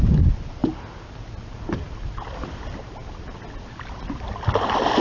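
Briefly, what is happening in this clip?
A hooked fish splashing and thrashing at the water's surface beside a small boat as it is played in.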